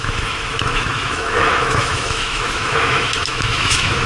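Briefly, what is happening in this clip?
Mountain bike rattling down a rough, stony track, picked up by a helmet-mounted action camera. Tyres crunch over loose rock under a constant clatter, with many sharp knocks.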